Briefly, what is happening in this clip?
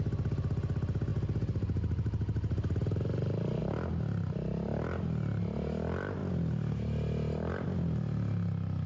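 Yamaha NMAX scooter's single-cylinder engine running loudly through a Prospeed Black Series aftermarket exhaust with its dB killer baffle removed.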